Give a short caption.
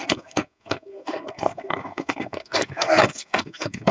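Foil-wrapped trading-card packs being pulled out of a cardboard hobby box and stacked: irregular rustling, crinkling and scraping of wrappers against cardboard.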